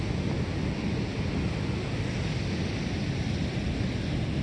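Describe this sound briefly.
Seaside ambience: a steady noise of surf, with wind rumbling on the microphone.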